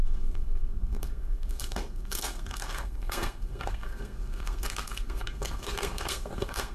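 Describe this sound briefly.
Paper wrapper of a 1991 Fleer basketball wax pack crinkling and tearing as it is pulled open by hand.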